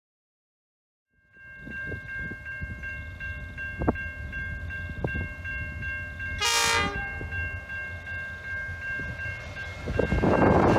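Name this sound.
freight train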